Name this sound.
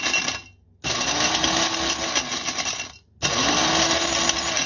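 coffee grinder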